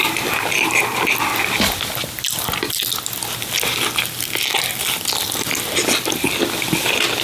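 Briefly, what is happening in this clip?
A man chewing mouthfuls of a bacon cheese hot dog close to the microphone: a steady stream of wet smacks and small mouth clicks.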